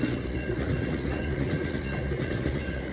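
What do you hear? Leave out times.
A freight train passing a level crossing at speed.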